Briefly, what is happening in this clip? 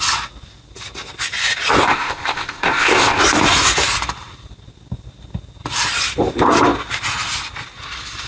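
Pages of a large hardcover illustration book being turned by hand: paper rustling and swishing in about five separate bursts, with a few crisp snaps as pages flip over.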